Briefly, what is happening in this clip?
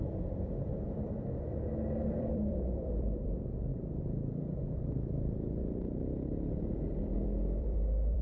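Road traffic passing close by: motorcycle and truck engines and tyres making a steady low rumble.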